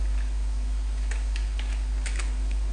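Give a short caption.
A handful of scattered keystrokes on a computer keyboard, typing a short piece of code, over a steady low hum.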